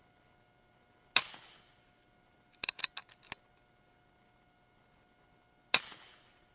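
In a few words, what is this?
air rifle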